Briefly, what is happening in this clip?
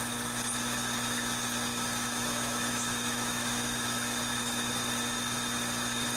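Steady electrical hum made of several constant tones over a faint hiss, unchanging throughout.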